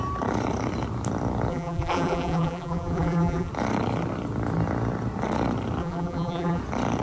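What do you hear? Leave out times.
Kitten purring steadily while its head is stroked.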